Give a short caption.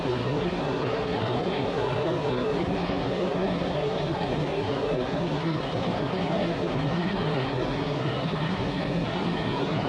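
Automatic car wash running, heard from inside the car cabin: a steady, even rushing rumble that does not let up.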